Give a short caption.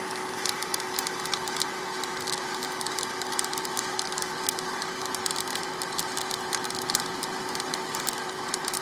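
Coffee beans crackling as they roast in a West Bend Poppery hot-air popper, over the steady hum of its fan.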